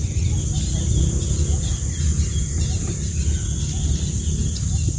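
Outdoor ambience: a steady high-pitched insect drone over a low, uneven rumble, with no distinct events.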